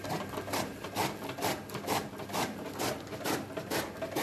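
Electric chaff cutter running, with a steady motor hum and its blades chopping green fodder being fed in, a crisp cut about twice a second. The slipped drive belt has been refitted, and the machine is working again.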